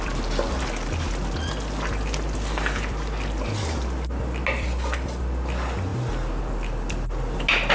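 Wooden spoon stirring thick tomato meat sauce in a non-stick frying pan, with a few sharp knocks of utensil on pan, one about halfway and a quick cluster near the end.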